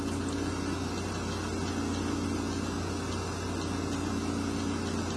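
A steady low hum of room background noise, with no change in level throughout.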